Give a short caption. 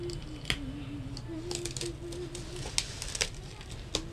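Scattered sharp clicks and taps from a cardboard parcel and a pair of scissors being handled, over a steady low hum.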